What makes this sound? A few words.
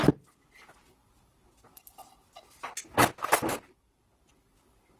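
can opener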